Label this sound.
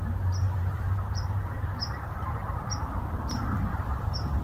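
bird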